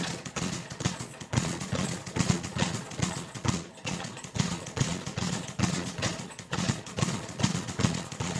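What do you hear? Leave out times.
Speed bag being punched in a fast, continuous rhythm, the bag rattling rapidly against its rebound platform.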